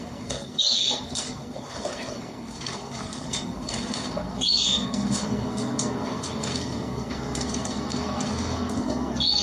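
Canary bathing in a clip-on plastic bird bath, its wings fluttering and splashing water against the dome in quick patters. Three short high chirps stand out, about half a second in, near the middle and near the end.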